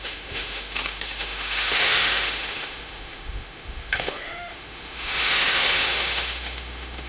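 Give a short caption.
Woven basket tipped out and shaken over a brush pile.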